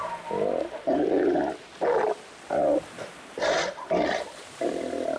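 Seals calling: a run of about seven short, rough calls, each well under a second, with brief pauses between them.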